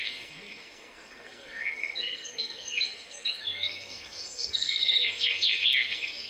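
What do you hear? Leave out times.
Garden birds singing.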